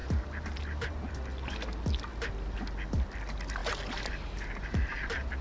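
Waterfowl calling in short repeated calls, about one a second, over a steady low rumble.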